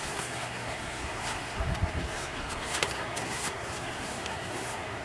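Paper and cardstock being handled: faint rustling and a few soft taps and ticks as folded journal pieces are flipped and slid into place, with a soft thump about one and a half seconds in.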